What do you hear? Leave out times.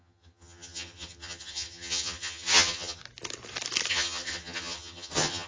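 A Magic: The Gathering booster pack's plastic-foil wrapper crinkling and tearing as the pack is opened.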